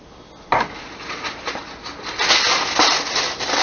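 Aluminium foil crinkling and rustling as it is handled, starting about two and a half seconds in, after a single knock about a second in.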